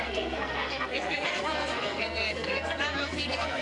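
Many people talking at once, an overlapping babble of voices in a hospital emergency area, recorded on a mobile phone. A low steady hum runs beneath it and cuts off shortly before the end.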